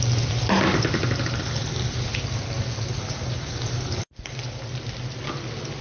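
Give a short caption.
Sliced onions and chillies sizzling in hot oil in an aluminium wok.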